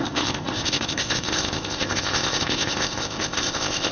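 Fast, faint scratchy scrubbing strokes on a circuit board as it is cleaned around the solder joints.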